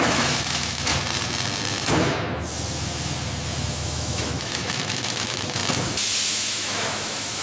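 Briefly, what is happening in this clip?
Industrial factory ambience.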